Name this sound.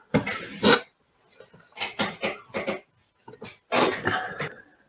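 breathing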